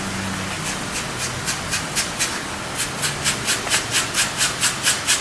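Blush being rubbed onto a craft-foam figure's cheeks: quick, faint, scratchy rubbing strokes, about four a second, starting about a second in.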